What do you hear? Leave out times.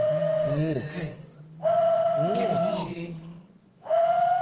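Hand whistle.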